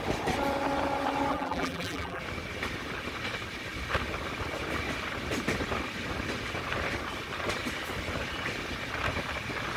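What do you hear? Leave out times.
A moving passenger train heard from an open coach doorway: steady running and wind noise, with the wheels clattering over rail joints under a faint steady high whine.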